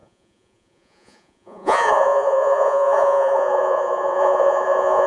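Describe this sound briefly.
Dog howling.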